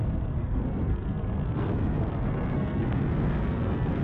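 Loud, steady wind and ride noise on the microphone of an action camera mounted on a moving motorbike, a dense rumble with no clear engine note.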